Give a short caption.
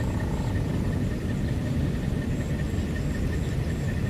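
Open-field ambience.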